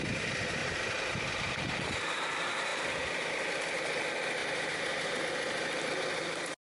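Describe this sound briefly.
Outdoor background noise.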